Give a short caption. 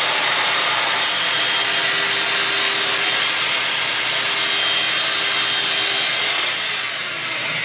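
Festool TS55 plunge-cut track saw running and cutting along its guide rail through the wooden bench base, trimming it level.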